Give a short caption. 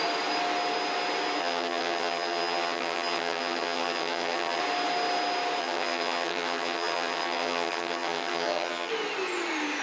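Proscenic M7 Pro automatic dust collector station's suction motor emptying the robot vacuum's dustbin.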